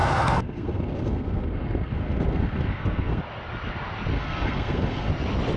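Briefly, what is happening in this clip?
Jet engines of a Jet2 Boeing 737-800 running loud and steady as it passes close by on the ground.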